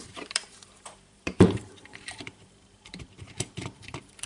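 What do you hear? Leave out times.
Irregular clicks, taps and knocks of the hard plastic housing parts of a Milwaukee M18 FID2 impact driver being pressed and worked into alignment by hand.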